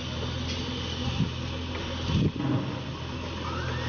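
An engine running steadily with a low drone, with a brief louder low thump about two and a half seconds in.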